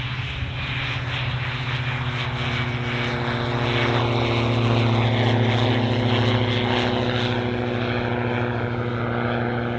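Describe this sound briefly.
Light propeller aircraft's piston engine running.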